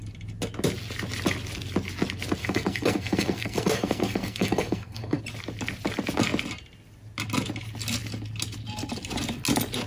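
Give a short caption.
Phillips screwdriver turning out the screws that hold the fan to a graphics card, with light irregular clicks and scrapes of metal on plastic, over a faint steady low hum.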